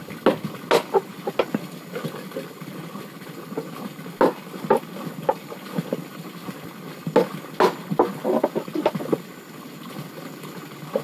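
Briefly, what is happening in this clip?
Machete blade driven into a bamboo pole by blows from a wooden club: sharp knocks at irregular intervals, often two or three in quick succession.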